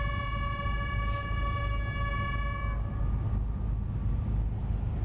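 A bugle holds one long steady note for about three seconds and then stops, sounded for the sunset lowering of the naval ensign. A steady low rumble runs underneath.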